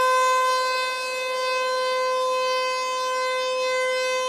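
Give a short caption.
ASC T-128 rotating outdoor warning siren sounding a steady single-pitch tone for a test.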